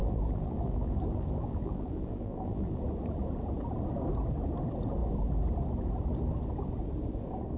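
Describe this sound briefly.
Underwater ambience: a steady, muffled low rumble and gurgle of water.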